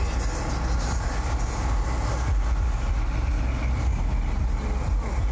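Cars driving past with a loud, steady low rumble.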